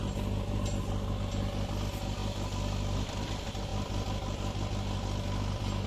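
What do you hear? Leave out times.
JCB 3DX backhoe loader's diesel engine running steadily as the backhoe digs soil and loads it into a tractor trolley, with a few sharp knocks from the work.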